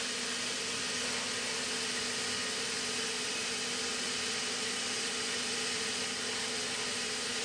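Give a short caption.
Rambo 5V CNC milling machine running steadily: an even hum with a constant hiss, and no cutting heard.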